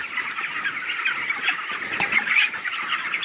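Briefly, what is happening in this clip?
A large flock of 26-day-old broiler chickens calling all at once, many overlapping calls merging into a steady din.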